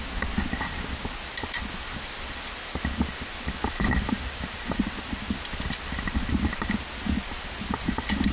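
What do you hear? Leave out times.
Mountain bike jolting down a loose, rocky trail.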